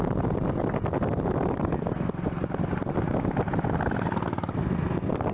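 Royal Enfield Bullet's single-cylinder engine running steadily at riding speed, with a rapid, even exhaust beat and wind rushing on the microphone.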